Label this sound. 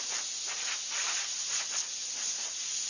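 compressed air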